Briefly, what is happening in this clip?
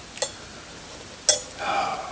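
Sparse small clicks and taps from the metal parts of an old Philco power switch being handled and fitted together.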